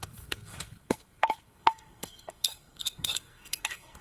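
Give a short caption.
Chickens clucking now and then, with sharp knocks.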